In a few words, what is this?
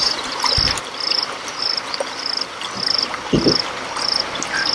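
insect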